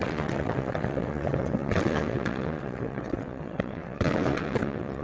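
New Year's Eve fireworks and firecrackers going off all around: a continuous crackle of many overlapping bangs, with louder single bangs near the start, about two seconds in and about four seconds in.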